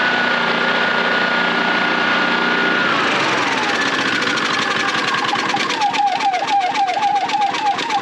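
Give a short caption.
Honda EU3000i inverter generator's single-cylinder engine running on choke, now starting and running after a valve adjustment.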